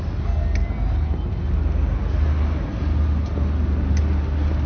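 Steady low rumble of wind buffeting the microphone, with a few faint sharp clicks.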